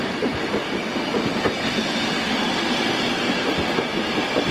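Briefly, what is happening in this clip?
Passenger train pulling out under electric traction.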